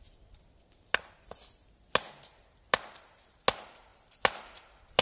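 A length of wood used as a mallet striking the chamfered top of a wooden stake six times at a steady pace, about one hard blow every three-quarters of a second, driving it into the ground. The chamfer keeps the stake from splitting under the blows.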